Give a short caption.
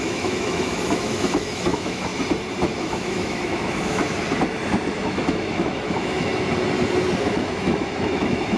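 Queensland Rail electric multiple-unit train passing close by, its wheels clicking over the rail joints under a steady rumble.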